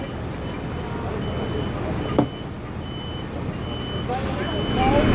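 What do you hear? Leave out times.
Heavy truck diesel engine running steadily at close range, with a few light clicks as a chain is handled.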